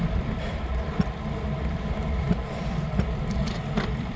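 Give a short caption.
Wind buffeting the microphone of an action camera on a road bike in motion, a steady fluttering rumble, mixed with tyre and road noise and a few sharp clicks from the bike.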